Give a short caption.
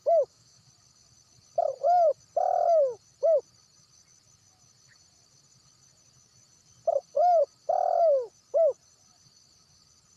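Wild spotted dove cooing.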